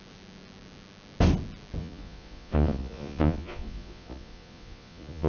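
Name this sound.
knocks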